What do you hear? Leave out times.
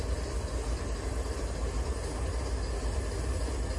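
GE diesel-electric freight locomotives idling, a steady low engine rumble.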